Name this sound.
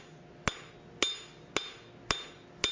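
hammer and anvil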